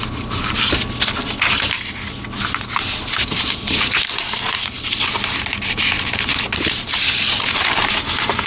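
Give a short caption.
A sheet of printer paper being folded by hand: irregular rustling and crinkling as it is bent, creased and pressed flat again and again.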